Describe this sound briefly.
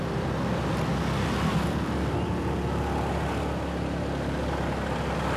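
Motorcycle engine running steadily while riding, with wind noise on the microphone and the road noise of surrounding traffic.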